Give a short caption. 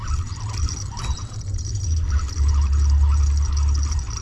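Spinning reel being cranked steadily, reeling in line with a fish on, under a low rumble on the microphone.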